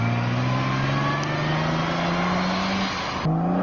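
AC 3000ME Turbo's mid-mounted turbocharged V6 accelerating away in gear, its engine note rising slowly and steadily. About three and a half seconds in, the sound cuts to a BMW M2's turbocharged straight-six starting to accelerate, its note climbing quickly.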